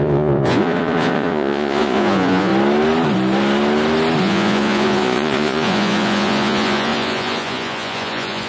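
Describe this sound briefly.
Drag bike engine revving hard.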